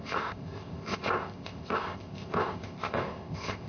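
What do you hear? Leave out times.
A kitchen knife chopping an onion on a wooden cutting board.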